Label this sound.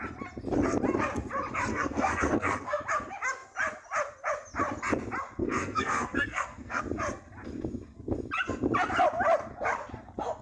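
dog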